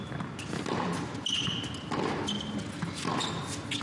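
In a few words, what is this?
tennis rally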